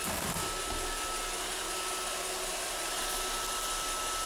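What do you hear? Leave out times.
Roomba robot vacuum running on a hardwood floor.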